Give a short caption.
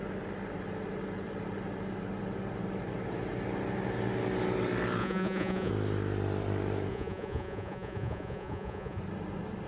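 Steady low drone of heavy diesel machinery on the excavator work barge. Road vehicles pass close by.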